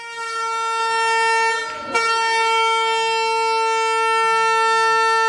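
A horn sounding one steady note in two long blasts: the first about two seconds, then a brief gap, then a second blast of about three and a half seconds.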